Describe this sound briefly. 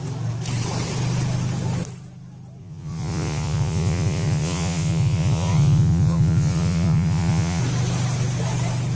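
Beach ambience on a pebble shore: small waves lapping and washing over the pebbles, with people's voices, under a low steady rumble.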